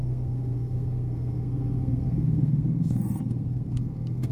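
Steady car engine and road drone heard from inside the cabin, swelling a little about halfway through as the car moves off from the junction. A short noise burst and a few faint clicks come near the end.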